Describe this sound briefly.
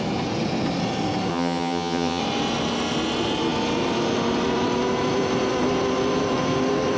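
Electric dirt bike's QS138 V3 mid-drive motor, run by a BAC8000 controller, whining smoothly under way. Its pitch rises and falls with throttle and speed over a steady rush of riding noise.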